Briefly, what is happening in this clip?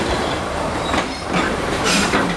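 Narrow-gauge railway carriages rolling past at close range: a steady rumble of wheels on rails.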